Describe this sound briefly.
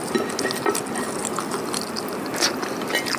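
Close-miked chewing and wet mouth clicks of someone eating pecel sayur (boiled vegetables and fried tofu in peanut sauce) by hand, with scattered soft smacks throughout over a steady low room hum.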